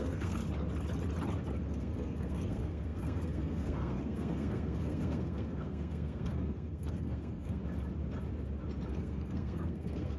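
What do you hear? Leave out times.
Heritage tram running on its rails, heard close.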